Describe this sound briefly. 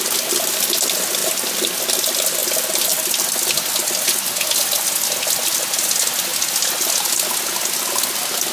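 Heavy tropical-storm rain falling steadily on a flooded lawn and foliage: a constant hiss thick with the patter of drops, with a faint steady hum underneath.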